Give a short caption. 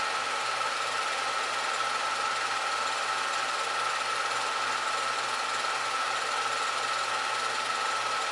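A 16mm film projector running: a steady mechanical whir and hiss with a constant high-pitched tone.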